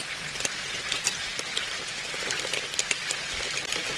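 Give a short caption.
Ketchup and mayonnaise being stirred in a small ceramic bowl, with many small clicks of the utensil against the bowl, over a steady sizzle of meat rolls frying in oil and butter in a pan.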